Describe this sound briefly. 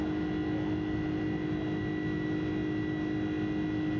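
Boeing 747-400's turbofan engines at climb power, heard inside the cabin over the wing. It is a steady drone with several held tones.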